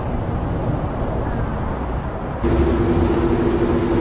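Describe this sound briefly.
Steady outdoor engine and traffic noise.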